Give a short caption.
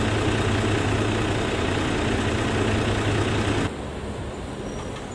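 Road traffic at a city intersection, vehicles running steadily.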